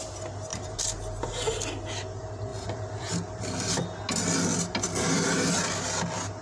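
Metal spoon scraping fresh, fluffy frost off the inside of a refrigerator. Short scraping strokes build to longer, louder scrapes past the middle, then ease off, over a steady low hum.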